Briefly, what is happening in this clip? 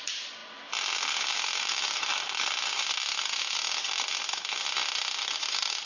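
Arc welding on a steel truck frame.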